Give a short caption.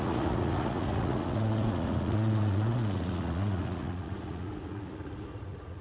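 Large twin-turbine Airbus (Eurocopter) AS332 Super Puma helicopter running on the ground.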